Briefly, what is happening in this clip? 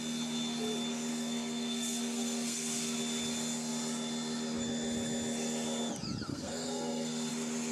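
Electric pressure washer running steadily, its motor hum under the hiss of the spray jet.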